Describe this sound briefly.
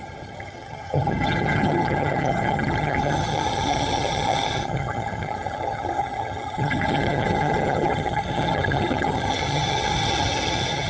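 Scuba regulator breathing heard underwater.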